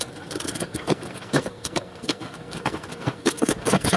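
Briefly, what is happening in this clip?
Irregular clicks and light knocks of metal drive-shaft parts and a screwdriver being handled against a plywood boat hull.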